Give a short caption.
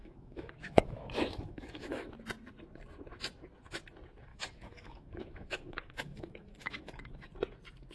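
Close-miked eating sounds of soy-braised bullfrog: biting meat off the frog legs and wet chewing and smacking, in many short sharp clicks with a few longer noisy stretches.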